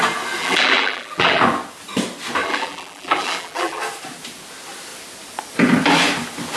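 Solid cherry desk-base parts being handled on a hardwood floor: sharp wooden knocks about half a second in, quieter handling through the middle, then louder knocking and squeaky scraping of wood against the floor near the end.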